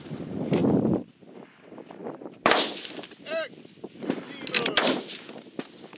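Target rifles firing on the F-Class line: sharp, separate reports from several shooters, one at the start and the two loudest about three and five seconds in, with fainter shots from farther down the line in between.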